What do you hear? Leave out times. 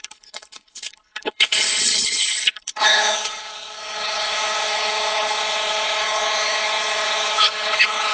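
Hand ratchet clicking on a long extension as a hub-to-knuckle Allen bolt is backed out.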